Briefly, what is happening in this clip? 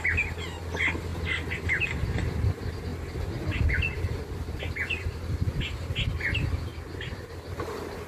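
Small birds chirping in short, repeated calls, over the low hum of honey bees from an open hive.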